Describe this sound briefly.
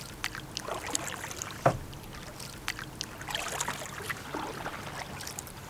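Canoe paddle strokes.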